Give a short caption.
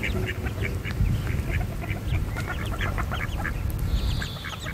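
Ducks calling.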